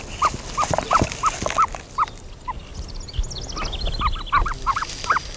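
Newly hatched ostrich chicks peeping: short, separate rising-and-falling calls, about three a second, with a quick run of fainter, higher chirps about halfway through.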